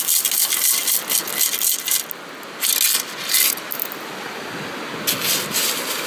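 Sand scoop being shaken to sift a dug target: sand and shell bits rattle through its mesh basket in quick shakes, about four a second, stopping about two seconds in, with a couple more shakes about a second later.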